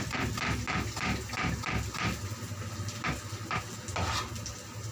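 Long-handled metal spatula scraping and knocking against a steel wok in quick strokes, about three a second, as sliced onions fry in oil. The strokes thin out after about two seconds and stop about four seconds in, leaving a steady low background with the frying.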